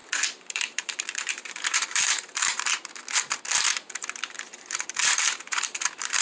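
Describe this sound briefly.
Mozhi 3x3x5 Watchtower cuboid puzzle being turned rapidly: quick bursts of plastic clicking and clacking as the layers turn, broken by a few short pauses.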